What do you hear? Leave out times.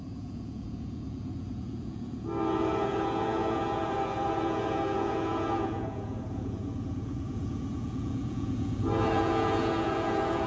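Diesel freight locomotive's chime air horn sounding the grade-crossing signal: two long blasts, a short one and a final long one. Under it, the rumble of a fast-approaching empty coal train grows louder and carries on after the horn stops.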